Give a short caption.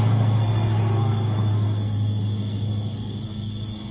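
Pacific National NR class diesel-electric locomotives (GE Cv40-9i, 16-cylinder GE diesel) running light engine, their low diesel rumble growing steadily louder as they approach.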